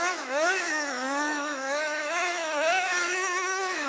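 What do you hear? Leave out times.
Traxxas Revo RC monster truck's 2.5 cc two-stroke nitro engine, revving up and down over and over with the throttle as it is driven.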